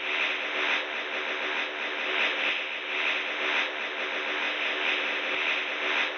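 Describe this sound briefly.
Ship's whistle of the ocean liner SS Oriente (later the troopship Thomas H. Barry), sounding one long, unbroken blast that holds several steady tones over a rough, hissing edge.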